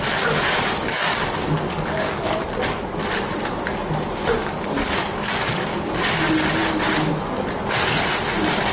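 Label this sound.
cord handling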